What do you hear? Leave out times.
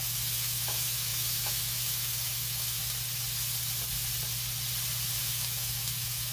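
Diced onions and green peppers sizzling in hot oil in a nonstick frying pan while a silicone spatula stirs them, with a steady low hum underneath.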